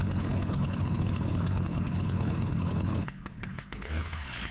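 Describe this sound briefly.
Stihl MS 881 Magnum 121.6 cc two-stroke chainsaw running.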